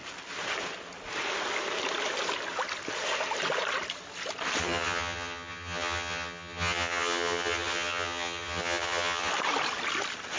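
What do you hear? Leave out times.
Water sloshing and splashing as hands swish handfuls of freshly cut kale and collard leaves around in a plastic tub of ice-cold water. It comes in uneven surges, swelling and easing again and again.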